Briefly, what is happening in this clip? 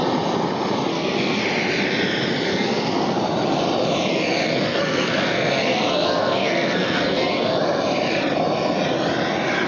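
Gas burner flame burning with a loud, steady rushing noise, its tone sweeping up and down as the flame moves about.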